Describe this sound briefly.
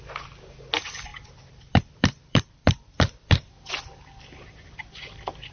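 Wooden sticks being handled and set in place on dry pine-needle ground: scattered crunching and rustling of twigs and needles.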